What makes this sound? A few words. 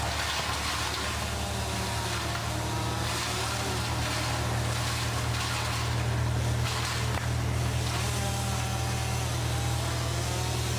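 diesel engine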